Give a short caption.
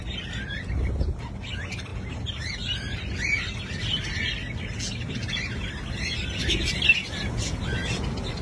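A flock of budgerigars and cockatiels in an aviary chattering and chirping without pause, a dense overlapping warble of many short calls with the odd louder squawk.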